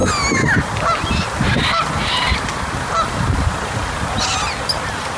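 A flock of waterbirds on a lake, gulls and mute swans, calling: many short calls, several overlapping, with irregular low thumps mixed in.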